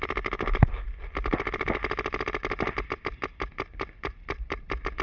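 Paintball marker firing a rapid stream of shots, about ten a second, with a brief pause about a second in.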